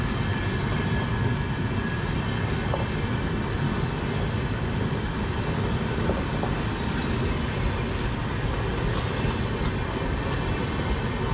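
Tejas Rajdhani Express passenger coaches running past: a steady, loud rumble and rattle of wheels on the rails. A brighter hiss comes in about six and a half seconds in, with a few brief high squeaks a couple of seconds later.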